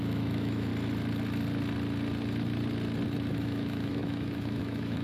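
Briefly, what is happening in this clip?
A small open fishing boat's motor running steadily while the boat is under way.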